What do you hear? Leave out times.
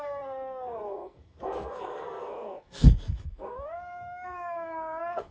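Kitten meowing, about four long drawn-out calls.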